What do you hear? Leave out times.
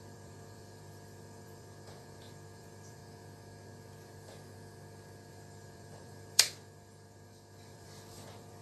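Steady electrical mains hum.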